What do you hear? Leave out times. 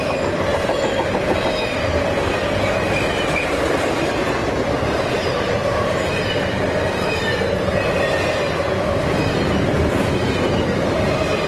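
Loaded double-stack intermodal well cars rolling past close by: a steady, loud rumble and clatter of steel wheels on rail, with a ringing tone and repeated high squeals from the wheels.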